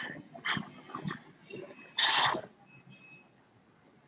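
A person sneezing once, loudly, about two seconds in, after a few short breathy sounds.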